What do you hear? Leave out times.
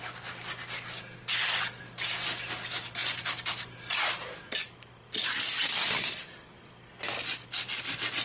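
A hand trowel and a metal level scraping back and forth over wet concrete in a wooden form as the surface is smoothed and screeded. The strokes come in long runs of quick rubbing, broken by a few short pauses.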